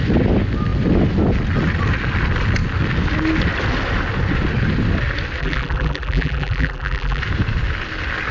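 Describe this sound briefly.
Wind buffeting the microphone, with tyre rumble from a Kaabo Mantis electric scooter rolling along a gravel path.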